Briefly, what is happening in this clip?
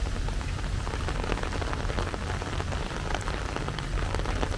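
Steady rain falling, with many close drops ticking sharply against the hiss.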